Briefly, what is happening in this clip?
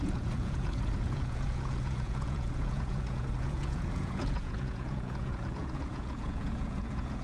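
Bass boat's outboard motor running steadily under way, with the rush of wind and water over the moving hull.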